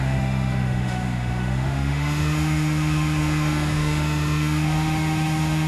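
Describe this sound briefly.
Motorcycle engine running steadily with its exhaust blowing into a balloon fitted over the silencer.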